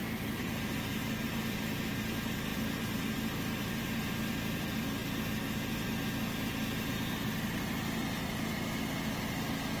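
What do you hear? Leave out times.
The John Deere X720 lawn tractor's Kawasaki V-twin engine is running steadily, just started so its stator output can be tested.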